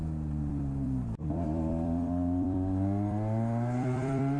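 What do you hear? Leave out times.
Benelli TNT 300's parallel-twin engine through an aftermarket exhaust, under way.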